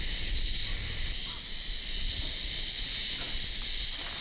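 Loud chorus of many cicadas: a shrill, steady drone that swells and eases about once a second.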